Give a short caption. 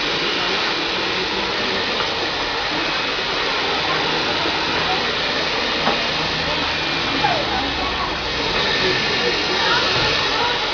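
Hand-held hair dryer running steadily at close range during a blow-dry of long hair.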